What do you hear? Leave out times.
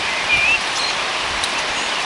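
Steady rain falling, with small birds chirping now and then.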